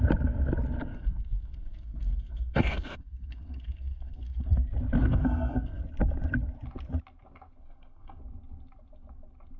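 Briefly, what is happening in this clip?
Underwater noise heard through the camera as a diver swims with a speargun.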